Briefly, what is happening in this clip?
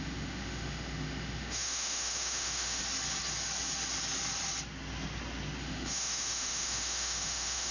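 Kinetic K5000 plate drill machining a blind hole in 2-inch steel plate: a steady machine hum.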